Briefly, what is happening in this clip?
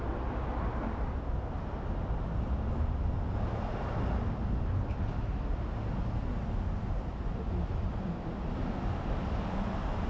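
City street traffic: cars and other motor vehicles passing, engines and tyre noise, over a steady low rumble.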